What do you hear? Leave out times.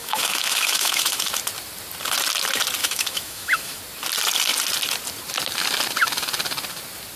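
Bulbuls bathing in a shallow pond.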